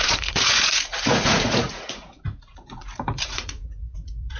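Rustling and crinkling from trading cards being handled off to the side, loudest with a sharp crackle about half a second in, fading after about two seconds to a few faint taps and clicks.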